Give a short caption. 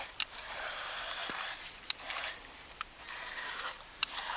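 Radio-controlled model boat's small electric motor whining as it runs across the water.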